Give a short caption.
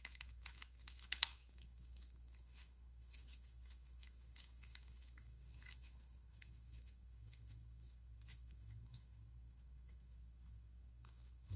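Hands stretching, squeezing and pressing clear slime full of small beads: quiet sticky clicks and crackles in short clusters.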